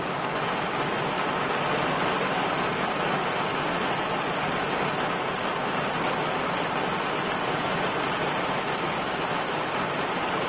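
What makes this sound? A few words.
rain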